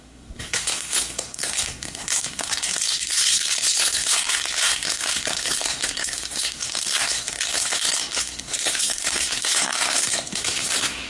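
Shiny foil wrapper of a Garbage Pail Kids Chrome Series 4 trading-card pack being torn open and crinkled by hand, a dense crackling that starts about half a second in and dies away near the end.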